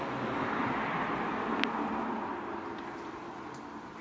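A vehicle passing: a rushing noise that swells over the first couple of seconds and then fades away, with one short tick near the middle.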